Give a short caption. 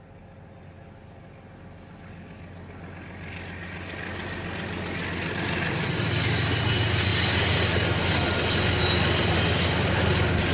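KiwiRail diesel freight train passing.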